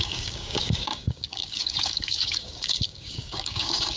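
Squash slices being tipped and scooped by hand from a pan into a bucket of water: a run of small splashes, plops and drips.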